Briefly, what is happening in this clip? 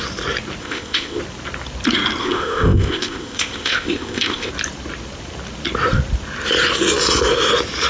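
Close-miked eating sounds: wet chewing and mouth clicks from eating sauce-coated seafood boil.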